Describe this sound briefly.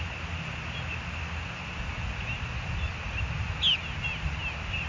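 Short, high, downward-sliding chirps from an osprey, in a few brief clusters.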